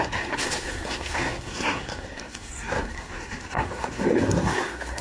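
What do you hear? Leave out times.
Dogs playing at a tetherball, panting, with several sharp smacks as the ball is batted.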